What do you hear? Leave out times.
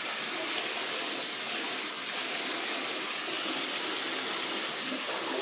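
Water running steadily from a bathtub faucet and splashing into the tub.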